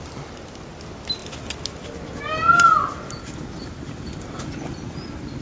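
A single short animal call about two and a half seconds in, lasting about half a second and rising then falling in pitch, over the faint crackle of a charcoal and wood fire.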